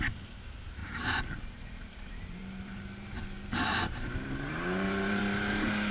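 Ford Ranger's engine revving up and holding under load as the truck crawls through muddy ruts, then easing off near the end. A few short crunches, like footsteps in snow, come in before the engine rises.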